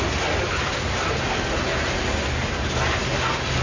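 Freight train of coal hopper cars rolling steadily past: a continuous rumble and rattle of steel wheels on the rails.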